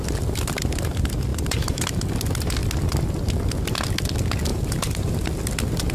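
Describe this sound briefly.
Wood fire crackling.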